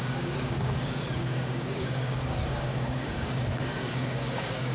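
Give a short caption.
Small birds chirping and twittering over a steady low hum.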